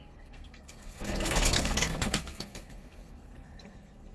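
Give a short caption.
Pigeons bathing in a tub of water: small splashes and wing flutters.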